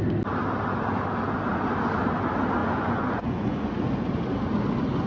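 Steady road and wind noise of a BMW car cruising on a motorway, heard from inside the cabin. The noise changes abruptly twice, where clips are cut together.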